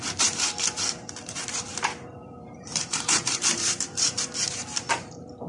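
Kitchen knife shredding a raw cabbage finely on a cutting board: quick, crisp slicing strokes, several a second, in two runs of about two seconds with a short pause between.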